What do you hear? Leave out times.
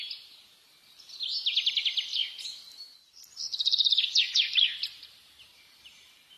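A songbird singing.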